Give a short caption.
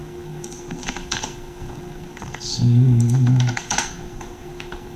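Computer keyboard typing: sparse, irregular keystrokes.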